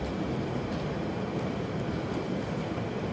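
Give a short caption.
Steady, even background noise without any distinct events: the room and recording hiss heard in a pause between sentences.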